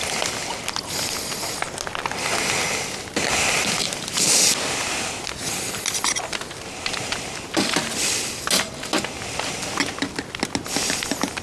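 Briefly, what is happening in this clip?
Scattered light clinks, clicks and rustles of small camping gear and utensils being handled.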